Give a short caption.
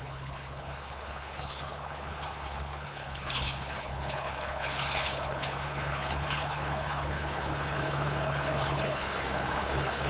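Cat skid-steer loader's diesel engine running as the machine drives under load, with a steady higher whine over the engine note.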